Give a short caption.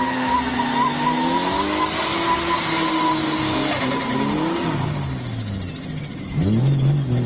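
Two drift cars, a black Subaru Impreza and a white drift car, sliding sideways in tandem: tyres squealing steadily as the engines rev up and down.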